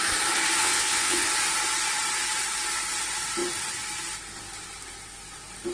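Soaked, drained Gobindobhog rice dropped into hot oil in an aluminium pot, setting off a loud sizzle that starts suddenly and fades gradually, dropping lower about four seconds in as the rice settles into the oil.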